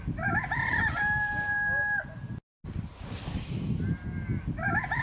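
Rooster crowing twice, each crow a rising, broken opening that ends in one long held note, over a low steady rumble.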